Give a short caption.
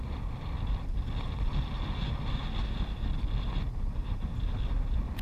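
Wind buffeting the microphone in a steady low rumble, with a few light knocks.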